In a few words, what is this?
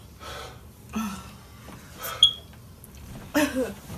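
woman gasping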